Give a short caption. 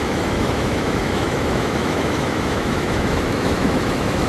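Creek rapids rushing over boulders.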